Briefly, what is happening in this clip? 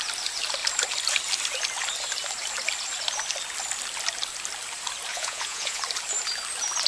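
Shallow stream trickling steadily over pebbles and stones.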